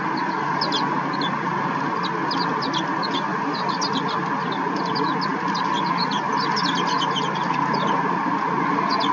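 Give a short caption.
Sparrows chirping.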